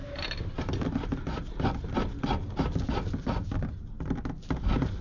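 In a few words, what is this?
water pouring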